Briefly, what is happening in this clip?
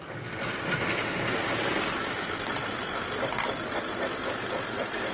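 Model train running along the layout track.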